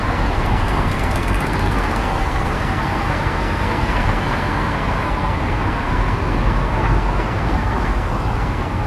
ducks quacking, cars and busses humming by, people voices and footsteps.
recorded with H2n, 2CH, handheld, windscreen